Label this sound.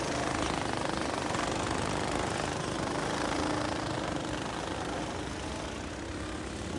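go-kart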